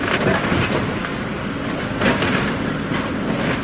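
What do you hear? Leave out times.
Kobelco hydraulic excavator tearing apart a wood-framed building.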